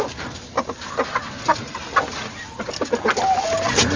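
A hen gives short, scattered clucks while being held, with light rustling. Near the end a cow starts a long, low moo that rises and falls.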